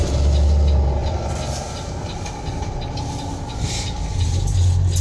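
PACCAR diesel engine of a 2021 Peterbilt 337 truck, heard from inside the cab while driving slowly and turning: a low, steady drone that eases off after about a second and swells again near the end.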